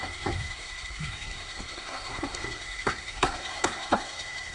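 Plastic washing machine tub halves being handled and pressed together by hand: low rubbing and shuffling, then four sharp plastic clicks and knocks about three to four seconds in.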